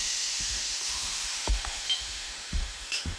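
Footsteps crunching on a gravel trail, about two steps a second, under a steady high hiss that slowly fades. A few sharp clicks come in from about one and a half seconds in.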